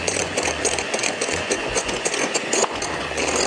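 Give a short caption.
Electric hand mixer running in a bowl of cake batter: a steady motor whine with a rapid clattering.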